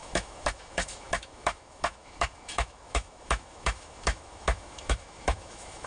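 Steady hammering on a wooden fence pole, about three blows a second for some sixteen strikes, stopping about five and a half seconds in.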